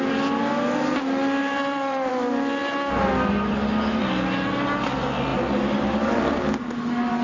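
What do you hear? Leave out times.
Several race car engines running on track, one after another and overlapping as cars go by. Their notes rise and fall in pitch with throttle and gear changes.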